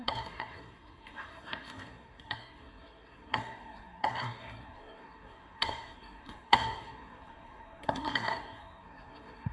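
Metal spoon, then fork, stirring guacamole in a ceramic bowl: soft wet scraping broken by irregular sharp clinks of metal on the bowl, roughly one a second, some with a brief ring.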